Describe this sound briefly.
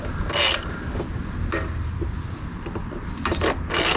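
Ratchet wrench clicking in short strokes and rasping runs as it loosens the 6mm Allen bolt on the stock silencer's mounting bracket.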